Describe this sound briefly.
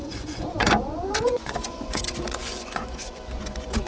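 Rigid insulation foam board squeaking and scraping against plywood as it is pushed and fitted into place, with scattered light knocks and taps.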